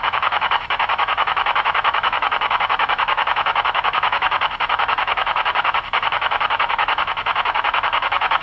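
Spirit box (ghost box) sweeping through radio stations: a steady rush of static chopped into fast, even pulses, many a second.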